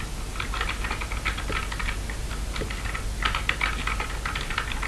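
Typing on a computer keyboard: quick, irregular key clicks, with a short lull about midway.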